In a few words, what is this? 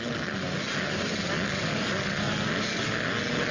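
motocross bike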